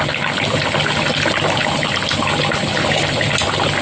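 Young jackfruit curry in coconut-milk broth simmering in a pot, bubbling with many small pops over a steady low hum.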